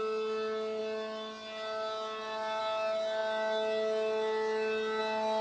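ACA Allertor 125 rotating electromechanical siren with an 8/12-port chopper, sounding a loud steady tone. The sound swells and fades as the head turns, dipping most around two seconds in.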